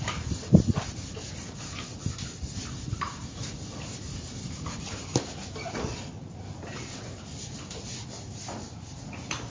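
Microfiber towel rubbing over a metal exhaust tip, buffing off chrome polish: a faint, steady scrubbing with a few light knocks, the loudest about a second in.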